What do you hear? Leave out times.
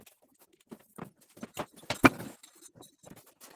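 Hand work on wooden chair parts: scattered knocks and clicks of wood and tools being handled.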